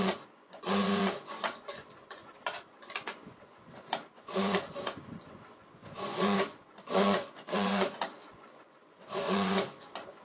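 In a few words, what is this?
sewing machine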